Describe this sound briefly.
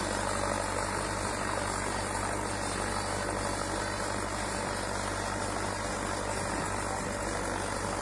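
Mahindra Arjun Novo 605 DI tractor's four-cylinder diesel engine running steadily under load as it pulls a plough through the soil.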